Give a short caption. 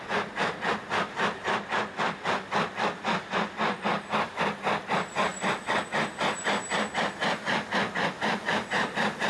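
Steam locomotive hauling a train of coaches and working hard, its exhaust beating in a fast, even chuff that grows louder as it approaches.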